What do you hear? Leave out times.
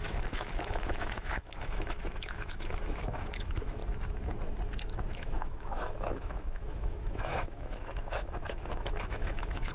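Close-miked biting and chewing of fresh Vietnamese spring rolls, soft rice paper rolls filled with rice vermicelli and vegetables, heard as a dense run of small clicks and smacking mouth sounds.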